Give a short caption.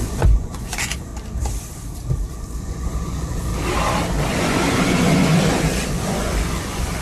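The car's low, steady rumble heard from inside its cabin in an automatic car wash bay.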